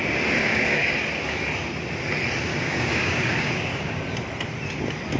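Road traffic passing by, a continuous rushing noise that swells and fades several times, with a few faint clicks near the end.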